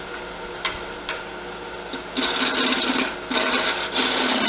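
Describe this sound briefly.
Grizzly wood lathe spinning a bowl blank at 1,000 RPM while a round cutter scrapes the bottom face in several passes, a loud scraping cut over the lathe's steady hum.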